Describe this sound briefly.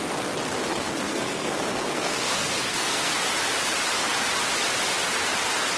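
Steady rushing noise of a helicopter in flight, its engine, rotor and passing air blended into one even hiss with no distinct beat.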